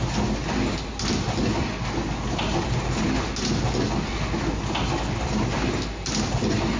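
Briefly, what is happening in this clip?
Automatic cable-feeding, cutting, stripping and Schuko plug insert crimping machine running: a steady mechanical clatter over a low hum.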